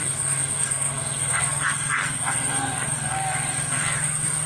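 Ducks quacking: three short quacks close together about two seconds in, over a steady low hum.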